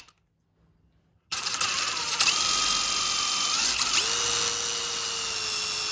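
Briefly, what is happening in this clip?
Power drill boring a small pilot hole into a wooden axe handle, in two runs with a short stop between.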